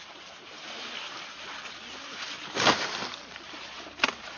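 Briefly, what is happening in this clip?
A knife chopping sugarcane stalks in sharp single strikes, mixed with a handful of longer swishes of cane leaves rustling.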